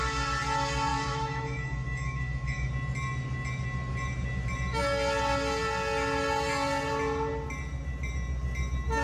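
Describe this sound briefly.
Railroad crossing signal bell ringing steadily over the low rumble of an approaching Ventura County Railroad diesel locomotive.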